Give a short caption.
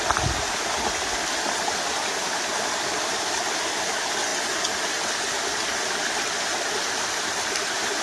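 Mountain stream running over rocks.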